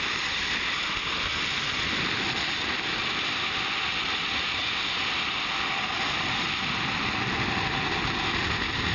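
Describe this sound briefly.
Motorcycle cruising at highway speed.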